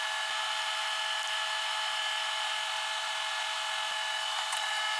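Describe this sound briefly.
A steady high whine made of several fixed tones, unchanging throughout, with a few faint ticks.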